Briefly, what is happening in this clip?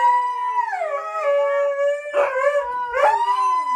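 Two Siberian huskies howling together: long, unbroken howls that waver up and down in pitch, at times overlapping.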